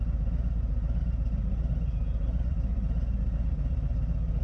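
Touring motorcycle engine idling steadily at a standstill, a fast low throb.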